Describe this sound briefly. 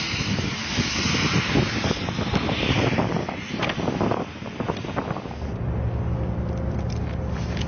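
A 2012 Bentley Continental GT's soft-closing door being swung toward shut, with rustling and light knocks.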